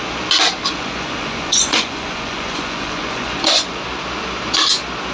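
Metal spoon and fork clinking and scraping against a ceramic plate while scooping rice, about five short sounds spread a second or so apart over a low steady background hum.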